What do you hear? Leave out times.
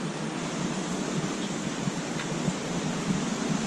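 Steady rush of a rocky bush stream, growing a little louder as it comes nearer.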